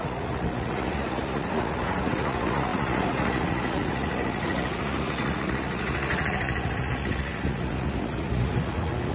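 Steady low engine and road-traffic noise from buses, with a motorcycle passing near the start.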